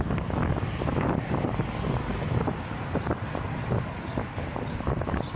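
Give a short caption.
Wind buffeting the microphone of a handlebar-mounted camera on a moving bicycle, a steady low rumble broken by many small rattling clicks.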